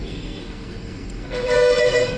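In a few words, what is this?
vehicle horn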